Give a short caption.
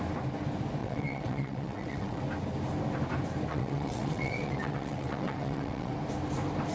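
ScotRail Class 318 electric multiple unit running, heard from inside the carriage: a steady rumble and hum with one held tone, scattered clicks from the rails and brief squeaks of the wheels.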